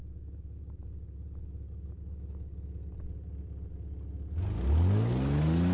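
A vehicle engine running at a low, steady idle, then about four and a half seconds in revving up steeply with a loud rush of noise, holding high for a second or so before easing off near the end.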